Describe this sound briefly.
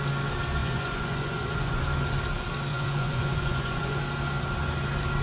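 Five-axis CNC mill cutting a sculpted metal part with a small end mill under flood coolant. A steady machine drone carries a constant high tone, with the hiss of coolant spraying over the work.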